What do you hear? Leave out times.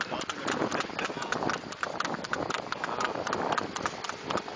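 Horse's hooves clip-clopping on an asphalt road at a trot as it pulls a cart.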